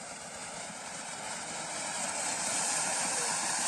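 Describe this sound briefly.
Ground fountain firework spraying sparks.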